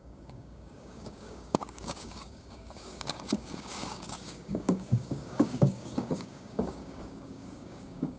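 Irregular footsteps and handling knocks and clicks, getting busier about halfway through, over a low steady hum.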